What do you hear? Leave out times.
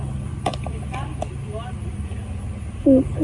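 Steady low background hum.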